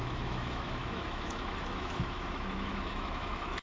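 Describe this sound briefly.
Steady engine and road noise of a moving road vehicle, a low hum over a rushing hiss.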